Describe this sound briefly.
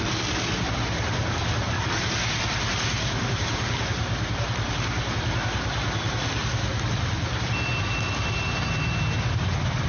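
Street traffic ambience.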